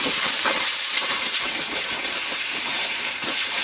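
Compressed-air blow gun blasting air in a steady, loud hiss, blowing grass cuttings off a lawnmower.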